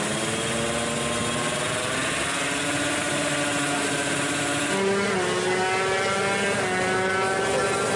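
Motorcycle engine running at held revs, its pitch stepping up and down every few seconds.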